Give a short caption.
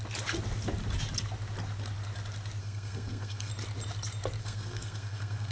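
Small boat rocking at sea: water slapping against the hull.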